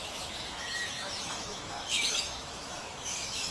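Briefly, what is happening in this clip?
Small cage birds chirping, with repeated short high chirps and calls scattered throughout.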